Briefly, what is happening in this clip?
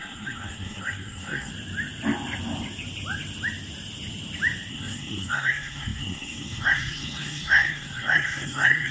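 Dusk chorus of wild animals.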